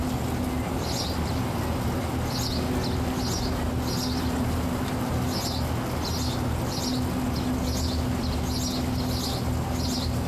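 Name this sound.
bird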